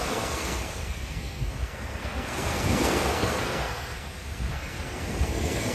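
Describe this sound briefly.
Small waves breaking and washing up a pebble beach.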